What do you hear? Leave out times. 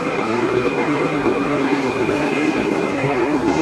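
Heavy earthmoving machine's diesel engine running.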